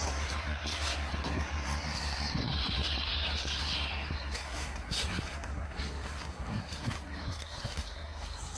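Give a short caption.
Exhibition-hall background noise: a steady low hum with scattered footsteps and knocks.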